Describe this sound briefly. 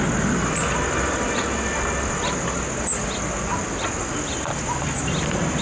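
Steady high insect drone with scattered short bird chirps, over a faint low rumble from a pair of distant ALCO WDM2 diesel locomotives approaching.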